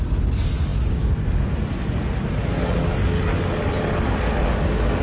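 Road noise inside a moving car: a steady low rumble of engine and tyres, with a brief hiss about half a second in.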